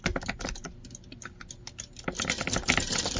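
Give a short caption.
Metal lock pick raking the pin stack of a four-pin Britannium monoblock shutter lock under tension.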